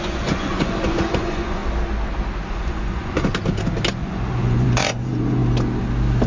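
2004 Nissan Pathfinder's 3.5-litre V6 idling, heard from inside the cabin, while the automatic gear selector is moved through its positions: a cluster of clicks, then a single sharp clunk about five seconds in.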